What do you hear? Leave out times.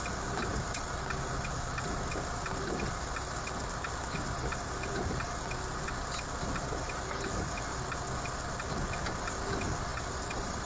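Vehicle engine running steadily with road noise, heard from inside the cab as it drives along.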